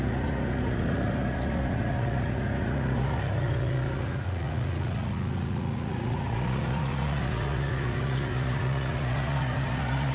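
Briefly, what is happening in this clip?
Side-by-side UTV engine running steadily while climbing a muddy dirt road, heard from inside the cab.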